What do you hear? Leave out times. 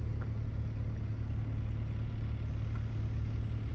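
Car engine idling with a steady low hum.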